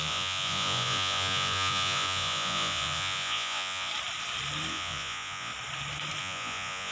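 Small pickup truck's engine revving in uneven surges as it labours up a slippery mud track, its pitch stepping up and down, over a steady hiss, with a couple of sharp clicks.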